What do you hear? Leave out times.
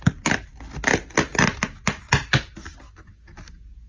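Cardboard packaging being opened by hand.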